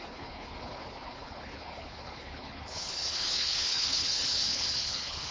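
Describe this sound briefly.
Koleje Dolnośląskie multiple unit pulling slowly into the platform with a steady low running hum.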